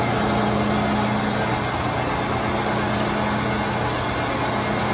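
Vertical milling machine running in slow gear, its roughing end mill cutting a notch in a metal bracket: a steady hum.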